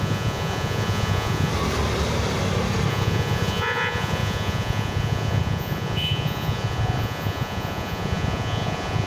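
Steady low rumble of road traffic passing, with one short car horn toot about three and a half seconds in.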